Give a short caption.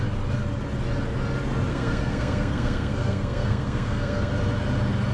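Valtra N 121 tractor's diesel engine running steadily under a mowing load, heard from inside the cab, with the mower drive running.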